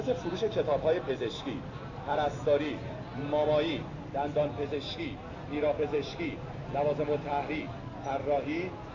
Tehran Province, Tehran, District, Enghelab St, No., Iran - Book sellers on the street